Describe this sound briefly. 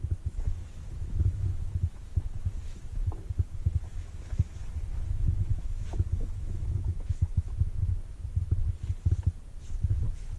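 Wind buffeting the microphone: an uneven low rumble, with a few faint light clicks scattered through it.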